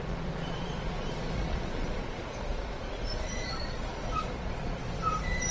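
Ride noise inside a city bus cabin: a steady engine and road drone. From about two and a half seconds in come brief high squeaks and chirps, typical of the body panels and fittings creaking as the bus moves.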